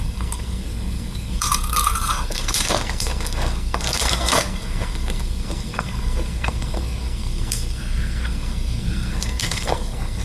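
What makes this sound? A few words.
pretzel stick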